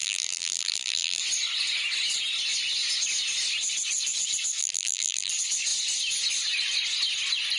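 Continuous high-pitched chattering and chirping of many lovebirds in an aviary, a dense steady din with quick fine clicks in it.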